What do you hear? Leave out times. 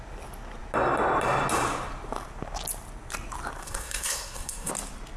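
Close-up eating sounds: chewing with many small wet mouth clicks.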